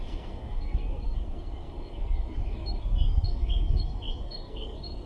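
Small birds singing, short high notes repeated about twice a second, over a loud, uneven low rumble that peaks a little past the middle.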